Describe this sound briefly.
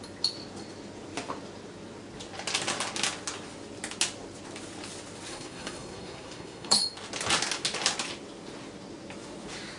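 Clear plastic sous vide bags crinkling and rustling in clusters as hands load pork steaks, butter and dried thyme into them, with a couple of light clinks of a small glass spice jar.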